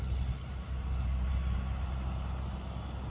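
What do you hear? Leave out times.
Heavy semi-trailer truck's diesel engine running as the truck drives away downhill.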